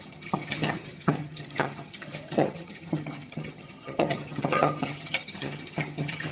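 Wooden cooking stick stirring and mashing thick mukimo in a metal pot, with irregular knocks and scrapes of the stick against the pot's sides.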